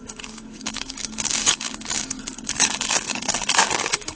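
Shiny foil wrapper of a 2008 Donruss Gridiron Gear hobby card pack crinkling and tearing open in the hands, an irregular run of sharp crackles with the loudest snaps about three and four seconds in.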